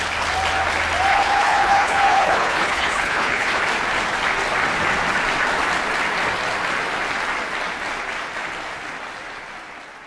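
Audience applause right after a string orchestra's closing chord, with a brief whistle about half a second in. The clapping dies away and cuts off near the end.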